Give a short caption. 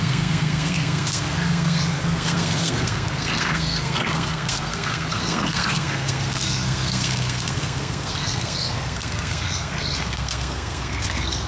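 Young dogs play-fighting, wrestling and biting at each other.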